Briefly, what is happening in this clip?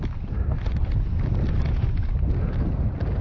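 Wind buffeting the microphone on a mountain bike descending a downhill trail, with a heavy low rumble and frequent sharp clicks and rattles from the bike over rough ground.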